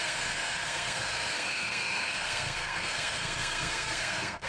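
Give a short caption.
Portland 14-inch, 9-amp corded electric chainsaw cutting through a log. Its motor whine drops in pitch each time the chain bites into the wood and rises again as the load eases.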